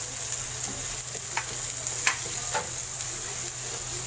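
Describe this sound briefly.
Onions, corn and peppers sizzling in a nonstick frying pan, with a steady hiss throughout. A wooden spatula taps and scrapes in the pan several times.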